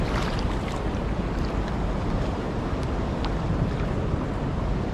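Wind buffeting the microphone over choppy sea, with water washing and slapping around a kayak's hull in small, irregular splashes.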